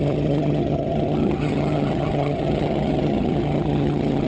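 Go-kart engine running at speed, heard close from the driver's seat, a steady loud drone through the corner.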